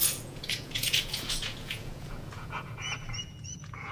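A dog making a run of short breathy noises, then a few short, high, squeaky sounds near the end.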